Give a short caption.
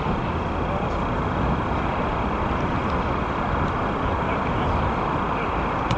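Open-air soccer match ambience.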